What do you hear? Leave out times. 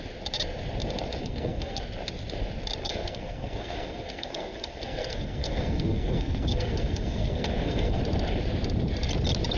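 Mountain bike rolling down a rocky, gravelly trail: tyres crunching over loose stones, with scattered knocks and rattles from the bike.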